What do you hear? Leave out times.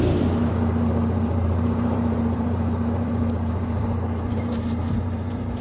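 Toyota Land Cruiser 80-series engine running as the truck drives on a sandy track, growing slowly louder as it approaches.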